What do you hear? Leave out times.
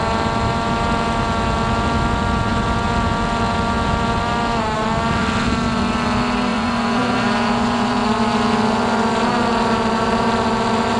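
Hubsan X4 Pro H109S quadcopter's motors and propellers whining steadily in flight, several tones at once.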